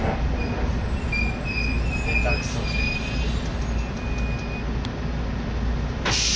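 Electric passenger train with a steady low rumble and faint high-pitched wheel squeals. About six seconds in, a sudden loud hiss starts and holds.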